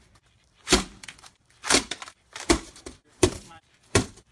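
Pieces of a broken glass picture, its cardboard backing and print panels, slammed down one after another onto a heap of wooden frame and broken glass on concrete: about six sharp cracking smacks, roughly one every three-quarters of a second.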